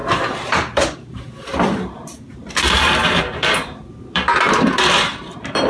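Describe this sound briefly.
Metal wire cooling racks clattering and rattling as they are handled and set down on a kitchen counter.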